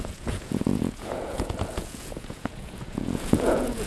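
Irregular crunching and rustling of boots kicking steps into snow and of clothing close to the microphone, as a climber goes up a steep snow ridge on foot.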